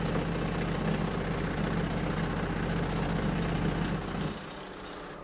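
Pullmax metal-shaping machine running faintly, its ram working rapidly and steadily with a low motor hum as homemade shrinking dies shrink a sheet-metal flange; the sound dies away about four and a half seconds in.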